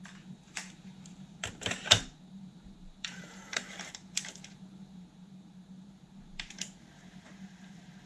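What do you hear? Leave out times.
Sony TC-K611S three-head cassette deck being worked through its transport functions: front-panel buttons clicking, the cassette door ejecting and shutting, and short whirs as the mechanism engages, over a faint steady low hum. The mechanism is running on freshly fitted drive belts and is quiet, with no motor-bearing noise.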